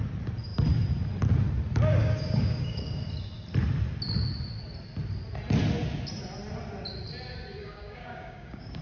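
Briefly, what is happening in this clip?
Men's league basketball game on a hardwood court: the ball bouncing repeatedly, sneakers squeaking in short high chirps, and players calling out, echoing in a large gym.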